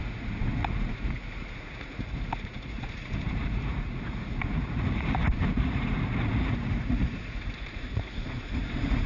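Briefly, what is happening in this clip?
Sailing yacht under way at sea: wind buffeting the camera microphone over water rushing along the hull.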